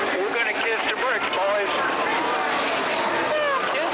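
Stock car V8 engines running on the track, mixed with several excited voices shouting over one another as the pit crew celebrates the win.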